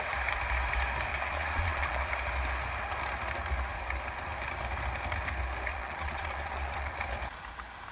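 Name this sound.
model train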